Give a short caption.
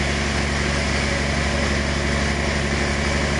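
A steady engine running.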